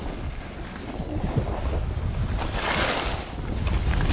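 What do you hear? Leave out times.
Wind buffeting a handheld GoPro's microphone while skiing downhill.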